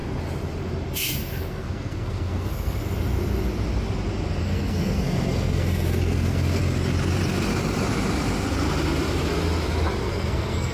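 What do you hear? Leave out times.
City bus engines running in street traffic.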